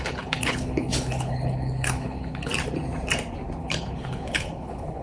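A person chewing a mouthful of fried green bean fries: faint, irregular crisp crunches and wet mouth clicks, over a low steady hum.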